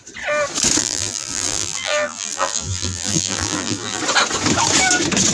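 Domestic pigeons cooing in a loft, with a brief burst of wing flapping about a second in.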